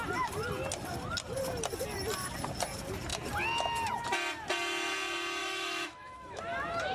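A horn gives one long steady blast of about two seconds, midway, amid many voices of a parade crowd shouting and calling out.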